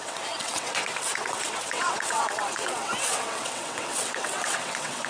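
Indistinct, distant voices of players and spectators on an outdoor soccer field, with a cluster of short sharp sounds a second or two in.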